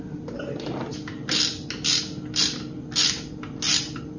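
Ratchet wrench clicking in short back-swing bursts, six of them about half a second apart starting about a second in, as a new spark plug is run down snug.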